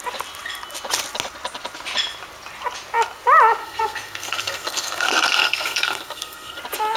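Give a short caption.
Newborn standard poodle puppies squeaking and grunting in a heap.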